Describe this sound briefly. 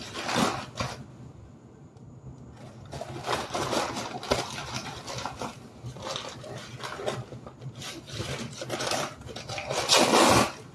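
A bag of microwaved and air-fried cornstarch being shaken and rummaged through by hand: irregular rustling and crinkling.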